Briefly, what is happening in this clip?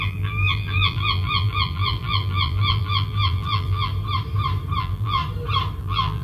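Herring gulls calling: a string of varied separate cries.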